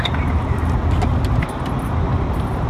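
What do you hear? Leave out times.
Steady low outdoor rumble.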